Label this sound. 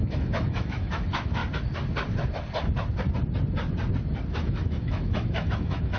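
steam locomotive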